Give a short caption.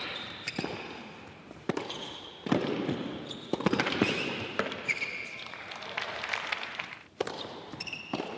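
Tennis rally on an indoor hard court.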